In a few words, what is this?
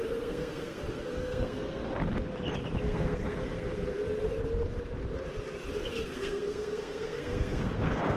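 go-kart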